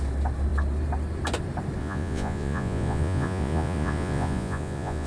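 Vehicle cab noise while driving: a steady low engine and road rumble with a light ticking repeating about three times a second.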